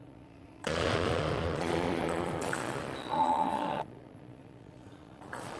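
Table tennis rally: the ball clicks off the bats and the table. About half a second in, a sudden loud rushing noise comes up, surges again, and cuts off about halfway through. The clicks continue near the end.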